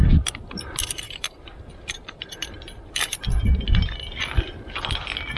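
Carabiners and other metal gear on a trad climbing rack jingling and clinking as the climber moves. Bursts of low rumble come at the start, about halfway through and near the end.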